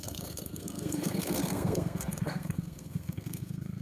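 A small engine running with a fast low pulse, growing louder to a peak about two seconds in and then easing off, with scattered light ticks and rustling over it.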